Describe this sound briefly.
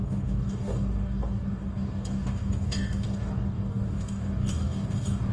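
Eating at a table.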